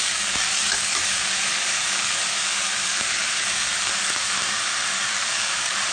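Diced potatoes, tomato and spices frying in hot oil in a steel kadai: a steady sizzle, with two light clicks about a second in.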